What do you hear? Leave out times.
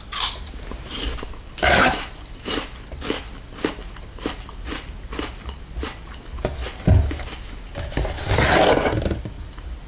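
Close-miked chewing and crunching of apple slices, a run of small wet crackles and clicks. Now and then a louder thump or rustle as the cardboard Happy Meal box is handled.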